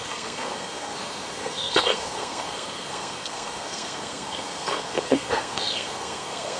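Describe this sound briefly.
Dog whining, a string of short high-pitched falling whines spread out over the time, with one louder sharp bark late on.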